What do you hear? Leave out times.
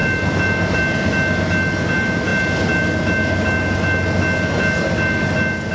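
BNSF diesel locomotives hauling a double-stack intermodal train over an elevated flyover.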